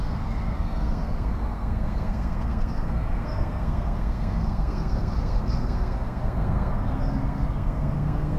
19:48 Berlin Buch, Lietzengraben - wetland ambience